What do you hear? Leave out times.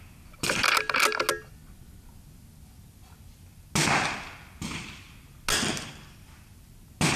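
Repeated .22 rimfire rifle shots on a benchrest range: about a dozen single sharp cracks at irregular intervals.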